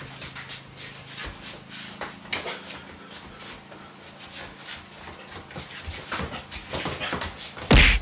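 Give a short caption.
Scattered thuds and scuffs of two men sparring in boxing gloves, punches and shuffling feet, over a faint low hum.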